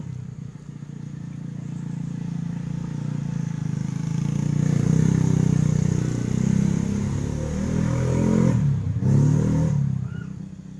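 A motor vehicle engine passing close by: it grows louder through the first half, its pitch dips and climbs again about nine seconds in, then it fades away near the end.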